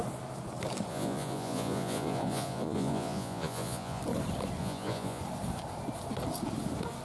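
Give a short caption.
Outdoor training ambience: scattered thumps and knocks from players working with tackle bags and exercise balls, with faint distant voices.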